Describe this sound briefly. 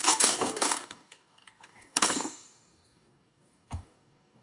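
Household kitchen handling sounds: glass jars clunking as they are moved on a shelf.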